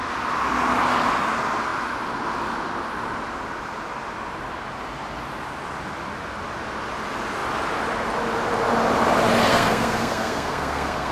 pedestrian crossing, Hanazono station, Kyoto - crossings sonority
Kyoto Prefecture, Japan, 4 November, 13:51